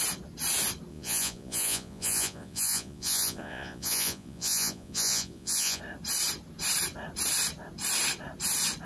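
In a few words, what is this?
breath puffs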